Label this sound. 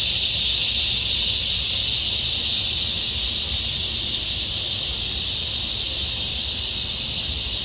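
cicada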